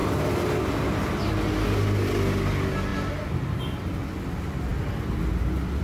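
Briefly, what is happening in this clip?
A motor running steadily with a low hum.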